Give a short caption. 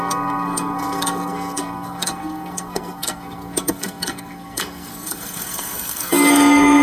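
A Korean 31-day pendulum clock ticking.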